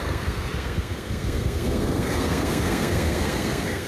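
Small waves breaking and washing up over sand at the shoreline, swelling louder about two seconds in, with wind buffeting the microphone as a low rumble.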